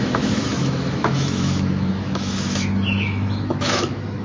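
A metal spatula scraping and clicking lightly against the wood of a Venezuelan cuatro as epoxy glue is spread to seal the pores, with a few sharp clicks and a short scrape near the end, over a steady low hum.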